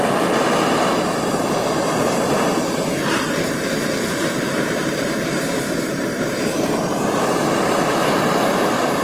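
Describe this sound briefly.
Handheld propane torch burning with a steady hiss while it heats a battery-cable lug for soldering.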